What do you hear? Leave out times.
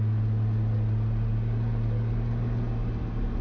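Nissan Patrol Y60's engine running as the 4x4 is driven off-road.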